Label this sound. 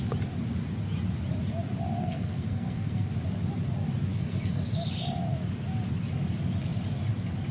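bird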